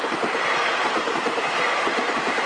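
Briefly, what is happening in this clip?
Level-crossing warning bell ringing in an even, repeating beat.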